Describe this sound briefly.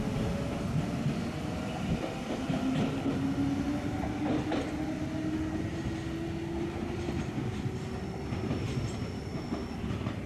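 Enshu Railway 1000-series electric train pulling away, its motors giving a faint whine that rises slowly in pitch as it gathers speed.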